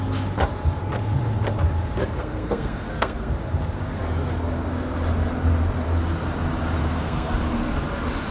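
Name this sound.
vehicle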